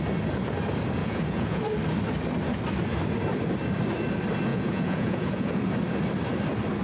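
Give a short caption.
Loaded coal train's hopper cars rolling past: a steady rumble and clatter of steel wheels on the rails.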